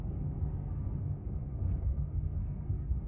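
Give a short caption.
A car driving at road speed: a steady, low rumble of tyre and engine noise heard inside the cabin.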